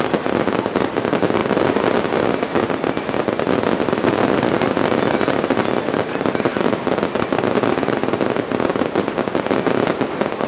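Fireworks crackling: a dense, continuous stream of rapid small pops and crackles from low glittering bursts.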